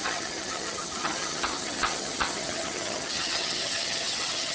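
Steady hiss of compressed air escaping from a passenger coach's brake pipe through the alarm chain valve, the air leakage that follows an alarm chain pull. It grows sharper and brighter about three seconds in, with a few faint clicks.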